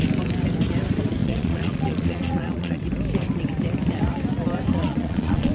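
Small mini bike engines idling steadily close by, a dense low chugging throughout, with people talking faintly over them.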